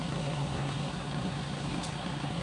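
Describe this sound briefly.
Small engine driving a water pump, running steadily at a constant speed, loud and unchanging, while the pond is pumped out.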